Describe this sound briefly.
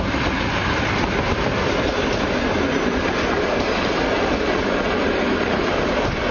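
PKP Intercity EU160 electric locomotive and its train of passenger coaches running past along the platform.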